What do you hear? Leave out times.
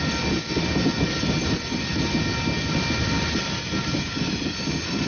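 Coal train's freight cars rolling by, their steel wheels squealing steadily on the rails in several high tones over the rumble of the wheels.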